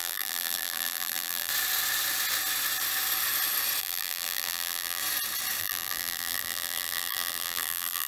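The battery-powered gyroscope wheel inside a Tightrope Walking Gyrobot toy spinning up toward full speed: a steady high-pitched electric whir that grows louder about seven and a half seconds in.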